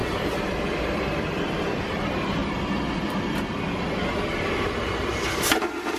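Steady loud roar of an airliner in flight heard inside the cabin lavatory, with one sharp clack near the end as the vacuum toilet flushes.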